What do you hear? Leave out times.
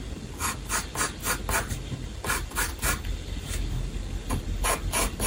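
Pencil on paper.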